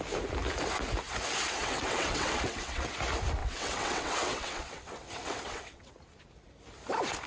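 A loaded backpack being hoisted onto the shoulders and settled, with its fabric and straps rustling and scraping and boots shifting in snow. The rustle dies down for about a second near the end, then comes one short, louder scrape.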